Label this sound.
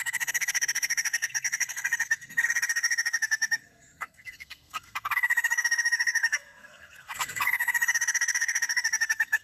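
laughingthrush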